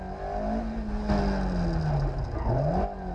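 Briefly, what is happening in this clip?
Ford Escort Mk II's 2-litre naturally aspirated Cosworth four-cylinder engine heard from inside the cabin, driven hard, its revs climbing and dropping over and over.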